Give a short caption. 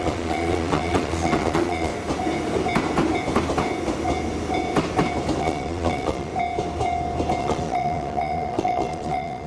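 Diesel-hauled train running on jointed track: wheels clacking over the rail joints in quick, irregular series over a low steady hum.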